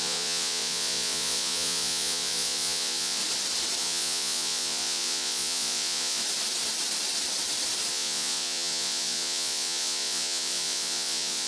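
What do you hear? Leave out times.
RS256B CCD rice colour sorter running just after being switched on.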